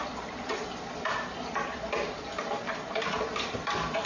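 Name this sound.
spoon in pan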